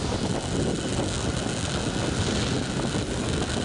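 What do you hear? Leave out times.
Steady wind rush on the microphone of a camera riding on a moving bicycle, mixed with traffic noise.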